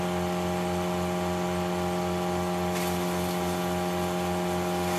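Tractor engine driving a PTO forage chopper that is chopping grass. It is a steady, loud machine hum with a low pulsing beat about four times a second.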